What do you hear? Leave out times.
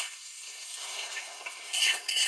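Cod livers frying in hot pork lard in a pan, sizzling as a utensil stirs them.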